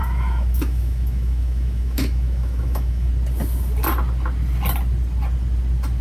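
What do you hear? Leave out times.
Handling noise from small parts: a few light clicks and taps of a metal clip, metal straw and plastic spoon against a wooden box, spread out irregularly.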